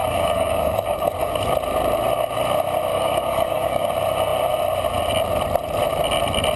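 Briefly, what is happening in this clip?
Off-road ATV engine running at low trail speed, its low rumble rising and falling steadily.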